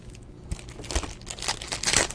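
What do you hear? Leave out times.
Foil trading-card pack wrappers crinkling and being torn open by hand, in several bursts with quieter gaps between.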